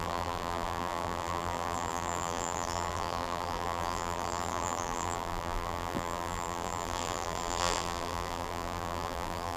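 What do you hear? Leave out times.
Woodland ambience: a steady background rush with a small bird calling in short, high, falling chirps, over and over, for most of the time.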